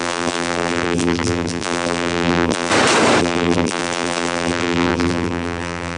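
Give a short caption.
Rapid gunfire, many shots in quick succession.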